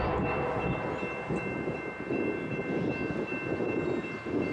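Low, uneven rumble of an approaching Norfolk Southern freight train, with the steady high ringing of grade-crossing bells, in the gap between two blasts of the locomotive's horn.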